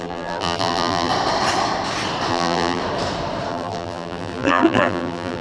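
Two sharp airsoft gun pops about a third of a second apart, about four and a half seconds in, with a smaller click a second later, over echoing arena noise and faint distant voices.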